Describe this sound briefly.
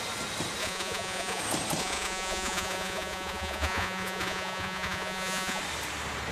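JR Shikoku diesel railcar pulling away from the platform.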